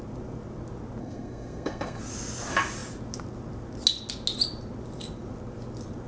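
A person lighting and smoking a cigarette with a lighter, over a low steady hum. A short breathy hiss comes about two and a half seconds in, then a few sharp light clicks.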